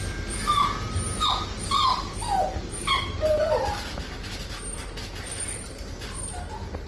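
A dog whining: about six short, high whimpers, each falling in pitch, between about a half and three and a half seconds in, then a few fainter ones near the end.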